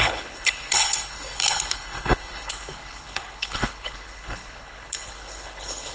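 Close-miked eating of instant noodles: a slurp right at the start, then wet chewing and lip-smacking clicks, and a softer slurp near the end.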